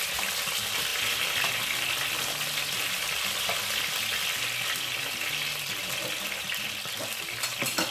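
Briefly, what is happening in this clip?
Chopped red bell pepper sizzling in hot vegetable oil in a nonstick frying pan: a steady, even hiss, with a few light clicks from a spatula stirring it against the pan.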